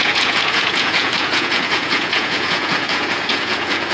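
Liquid sloshing in a capped plastic water bottle of tea that is being shaken hard, in a fast, even rhythm of several shakes a second. It gets gradually quieter.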